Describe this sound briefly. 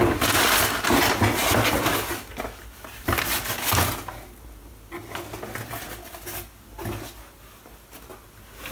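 Cardboard shipping box being opened and handled by hand.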